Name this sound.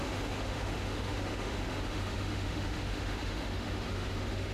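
paving machinery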